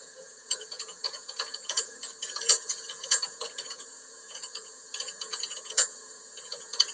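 Typing on a computer keyboard: quick, irregular key clicks as a sentence is typed.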